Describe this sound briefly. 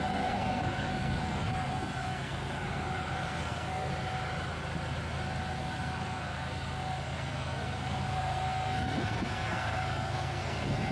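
Low, steady rumble of a freight train's diesel locomotives approaching from a distance.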